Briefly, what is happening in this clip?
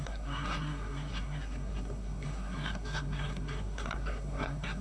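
Scissors snipping and thin card rustling and scraping as the edges of an embossed card panel are cut, in a series of short, irregular clicks. Under them runs a steady low hum.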